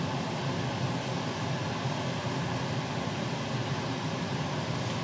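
A steady, even hiss with a low hum under it, from a frying pan of vegetables and shrimp cooking over a gas burner.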